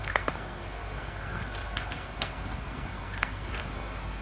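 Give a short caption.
A cat chewing crisp dry kibble.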